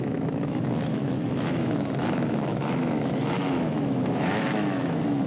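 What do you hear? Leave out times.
Several tuned 130cc four-stroke racing motorcycle engines running and revving on a starting grid, their pitches overlapping and rising and falling.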